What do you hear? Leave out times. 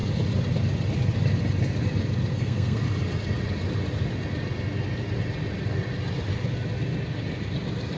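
Freight cars of a long mixed freight train rolling past: a steady rumble of steel wheels on the rails that eases slowly in loudness.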